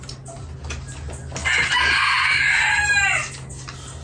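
A rooster crowing once, starting about one and a half seconds in: a harsh call of nearly two seconds that trails off falling in pitch.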